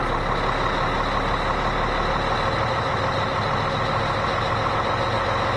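Volvo D12 inline-six turbo diesel of a 2000 Volvo semi idling steadily at about 1,000 rpm, heard from inside the cab, warming up after a cold start.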